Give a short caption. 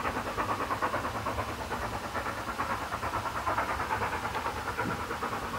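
Rapid exhaust beats of two QJ 2-10-2 steam locomotives double-heading a train, heard at a distance as they work away.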